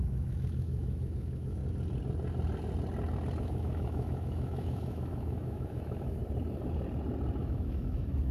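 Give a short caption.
A Class 97 and Class 37 diesel locomotive pair hauling a loaded log train approaches.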